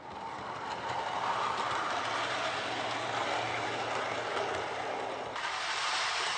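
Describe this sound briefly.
Model railway train running along the track, its small wheels making a steady rolling rattle over the rails.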